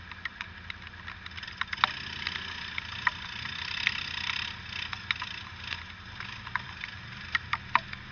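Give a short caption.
ATV engine idling with a steady low hum, with scattered sharp clicks throughout.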